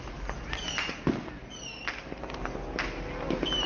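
Fireworks going off: scattered sharp bangs and crackles, with short high whistles recurring about once a second.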